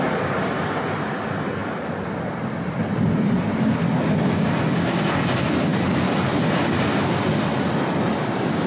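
Small Pacific Ocean waves breaking on a sand beach: a steady rush of surf that swells about three seconds in as a wave crashes close to shore, is loudest around five seconds, then washes out.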